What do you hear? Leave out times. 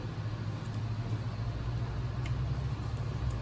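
A steady low background hum, like a fan or motor running.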